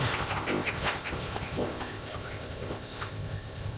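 Rottweiler panting softly over a steady low hum.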